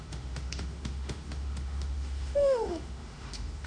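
Newborn baby giving one short whimper that falls in pitch, about two and a half seconds in, over a low steady hum.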